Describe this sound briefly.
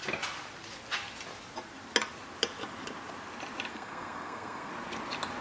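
Irregular small clicks and taps of plastic and metal parts as fingers work the hinge of a removed Toyota Harrier fuel filler door.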